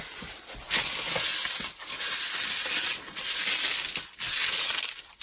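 Paper towel wiped over parchment paper: about four rasping strokes, each lasting about a second, with short pauses between.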